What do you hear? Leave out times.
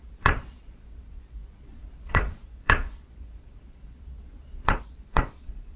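Tok sen massage: a wooden mallet striking a wooden peg held against the upper back, giving sharp wooden knocks in pairs.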